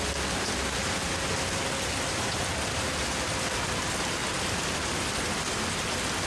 Ladies Mile - Ladies Mile Vs Weedwacker